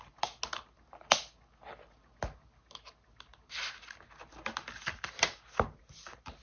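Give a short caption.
Study materials being handled at a wooden desk: printed paper sheets rustling and being shuffled and laid down, with scattered small taps and clicks of items set on the desk.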